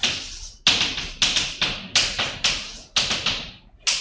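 Chalk writing on a blackboard: an uneven run of about a dozen sharp taps and short strokes as symbols are written, each one dying away quickly.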